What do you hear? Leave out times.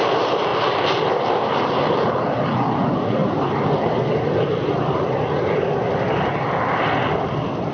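Jet Provost's Armstrong Siddeley Viper turbojet at takeoff power, accelerating down the runway and climbing away.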